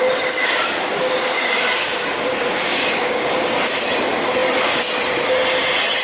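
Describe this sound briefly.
Intermodal freight train of truck trailers on flatcars rolling past fast, its wheels clicking over the rail joints in a steady rhythm, with a steady squealing tone from the wheels.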